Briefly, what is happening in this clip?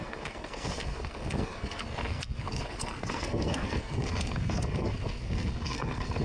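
Mountain bike, a Giant Stance 29, riding fast down a rocky dirt singletrack: wind buffets the camera microphone in a deep rumble, while the tyres crunch over dirt and rock and the chain and frame rattle and clack over bumps.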